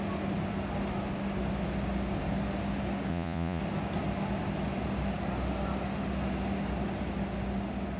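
Passenger train rolling past a station platform: a steady rumble of wheels on rails with a steady low hum, starting to fade near the end as the train draws away.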